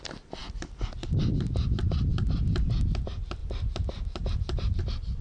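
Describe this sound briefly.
Beehive equipment being handled: a quick run of sharp clicks and scrapes.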